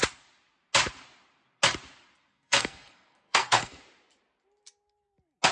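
Home-built AR-15-style rifle with a 16-inch barrel firing semi-automatic shots at an uneven pace, about eight in all, some in quick pairs. Each crack is followed by a short echo.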